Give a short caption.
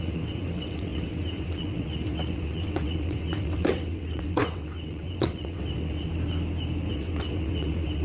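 Sharp chopping knocks, about a dozen at irregular intervals, from chicken being cut up on the ground, over a steady chirping of crickets and a low hum.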